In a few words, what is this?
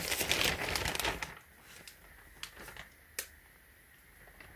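plastic bag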